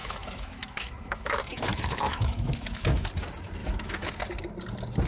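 A car's side windows being smashed in: a run of sharp cracks and crunching as the tempered glass shatters and crumbles, with the phone recording it knocked about.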